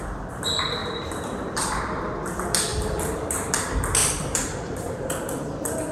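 Table tennis rally: the ball clicks sharply off the bats and the table several times a second. A thin high squeak lasts about a second, starting early in the rally.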